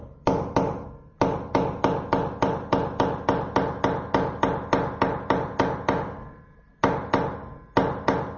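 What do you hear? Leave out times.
Hand hammer striking a steel setting tool to expand an M10 drop-in anchor in its drilled hole: sharp metallic blows with a short ring after each.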